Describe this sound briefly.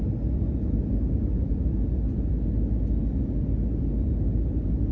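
Steady cabin noise of an Airbus A320-family airliner: a low engine-and-airflow rumble and rush heard from inside the cabin.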